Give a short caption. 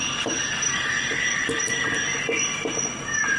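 Steel jigsaw blade squeaking and scraping in the multi-tool's T-shank blade holder as it is worked back and forth.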